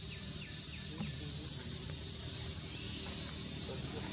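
Insects droning steadily at a high pitch over a low rumble, with a few faint short chirps.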